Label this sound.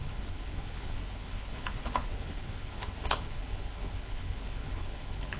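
computer keyboard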